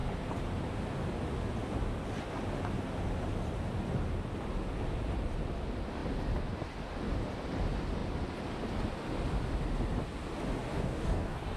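Wind buffeting the microphone, heavy and gusty at the low end, over the steady rushing of a fast glacial river alongside.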